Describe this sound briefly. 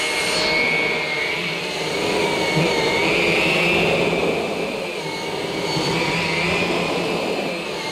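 Two Numatic Quick cordless stick vacuums, the Hetty Quick and the Henry Quick, running together on carpet.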